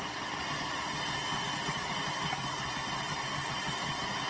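Electric food processor running steadily on its chop setting, its blade chopping tomatoes and other salsa vegetables. A constant motor whine sits over the uneven churn of the wet mixture.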